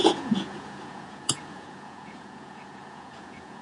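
A single sharp computer mouse click about a second in, with a short faint sound at the very start; otherwise near silence.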